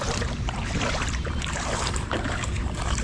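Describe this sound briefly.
Wind rumbling on the microphone over light splashing and sloshing of shallow seawater as hands dig through the sandy bottom for clams.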